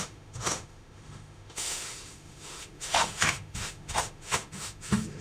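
A spatula scraping and squishing a thick paste of ghee-roasted gram flour and sugar against a nonstick pan in short strokes. There is a pause about half a second in, and the strokes come quicker over the second half.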